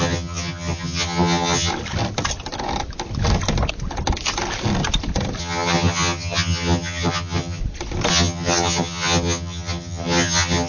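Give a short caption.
Water lapping and sloshing against a small boat's hull, uneven in loudness, with scattered short wet clicks and knocks.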